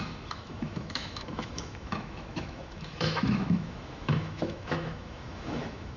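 Throttle body being worked loose from the intake manifold and lifted out by hand: scattered clicks, taps and light knocks of metal and plastic parts, the loudest knock about three seconds in.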